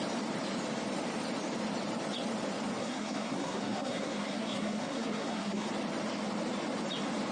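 Stationary coach's diesel engine idling with a steady hum. A short high chirp repeats about every two and a half seconds over it.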